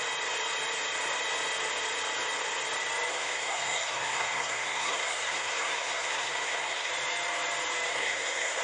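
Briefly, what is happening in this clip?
A 7x14 mini lathe with a brushless DC motor running with its chuck spinning.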